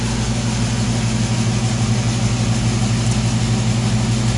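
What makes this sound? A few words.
injector test bench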